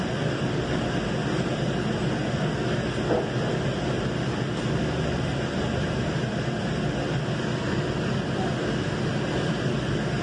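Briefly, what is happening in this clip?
Steady rumble and hiss of a Valley Metro light rail car heard from inside the car.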